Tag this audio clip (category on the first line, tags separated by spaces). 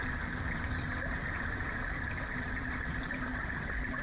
Soundscapes > Nature
soundscape modified-soundscape Dendrophone sound-installation phenological-recording raspberry-pi nature field-recording alice-holt-forest data-to-sound weather-data artistic-intervention natural-soundscape